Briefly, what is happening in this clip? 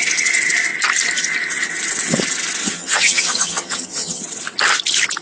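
Brass wire brush scrubbing rusty angle-grinder parts in a tub of muddy water, with wet scraping, splashing and sloshing as the parts are swished and rinsed.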